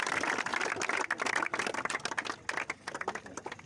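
Crowd applauding: many hands clapping densely, thinning to a few scattered claps and dying away in the last second.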